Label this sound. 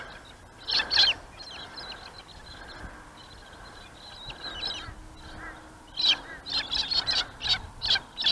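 bird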